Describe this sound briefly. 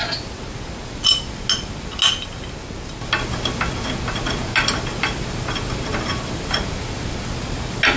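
Metal clicks and clinks as an aluminium plate is set in place and a long hex key works the screws that fasten it to a ball screw nut.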